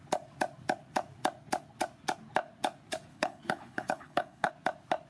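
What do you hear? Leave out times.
A steel cleaver chopping dried red chillies on a wooden chopping board.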